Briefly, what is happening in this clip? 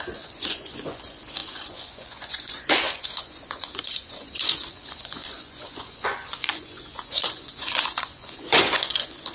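Dry leaves and undergrowth crackling and rustling as someone steps through them and handles ant nests and bamboo strips, in irregular sharp crackles and snaps.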